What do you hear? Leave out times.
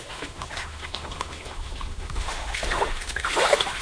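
Water splashing and gurgling.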